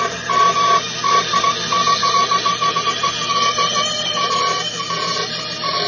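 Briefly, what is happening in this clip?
Band saw running with its blade cutting through a thick basswood block: a steady tone over a continuous rasp of the cut.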